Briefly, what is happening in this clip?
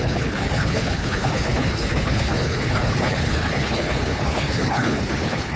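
Double-stack container wagons of a long freight train rolling past, steel wheels running on the rails.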